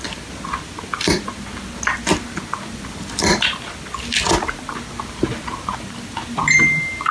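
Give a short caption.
A person eating salad: chewing and crunching leaves.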